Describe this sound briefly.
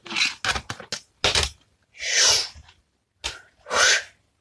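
A voice making dragon noises for the toys: a quick, irregular string of short breathy hisses and huffs.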